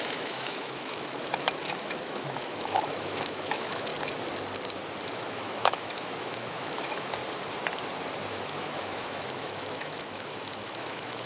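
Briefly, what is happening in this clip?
Square slices of sausage sizzling and spitting in a mess-tin frying pan on a gas camping stove: a steady frying hiss with occasional sharp pops.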